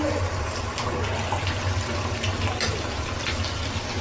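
Rice-flour batter frying in hot oil in an iron karahi: a steady sizzle with scattered crackles and pops as the freshly poured batter puffs up, over a low steady hum.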